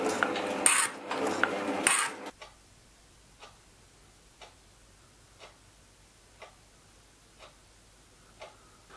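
Metal shaping machine cutting an aluminium bronze block, with about one cutting stroke a second. About two and a half seconds in it stops abruptly, leaving a quiet room where a clock ticks faintly once a second.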